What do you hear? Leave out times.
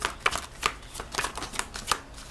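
A deck of tarot cards being shuffled by hand.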